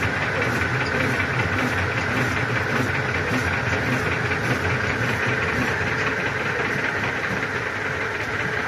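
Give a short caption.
Metal lathe running steadily, spinning a shock absorber body in its chuck while it is being opened.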